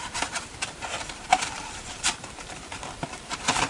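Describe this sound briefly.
Cardstock being handled and pressed together by hand.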